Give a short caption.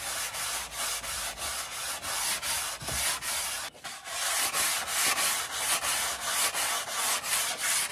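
Sandpaper rubbed by hand in quick back-and-forth strokes along a balsa-wood wing leading edge, smoothing and rounding it after planing.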